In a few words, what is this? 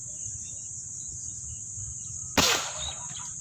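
insects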